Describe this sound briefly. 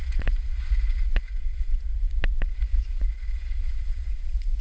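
Wind rumbling steadily on the camera microphone while a snowboard slides down a snowy run, its base and edges scraping the snow with frequent sharp clicks and rattles of board chatter.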